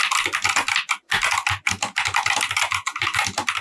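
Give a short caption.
Fast typing on a Corsair K70 RGB TKL OPX tenkeyless mechanical keyboard with linear optical switches.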